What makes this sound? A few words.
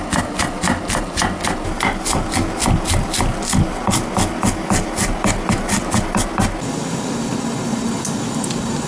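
knife chopping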